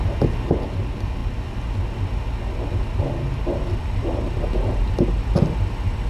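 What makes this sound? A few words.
room noise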